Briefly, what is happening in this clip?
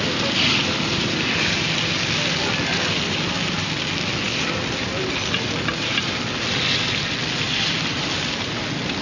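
Num kruok (Khmer coconut rice cakes) sizzling in round dimpled molds over a fire, under a steady din of street traffic and voices.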